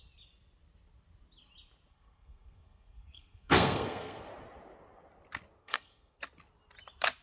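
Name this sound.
rifle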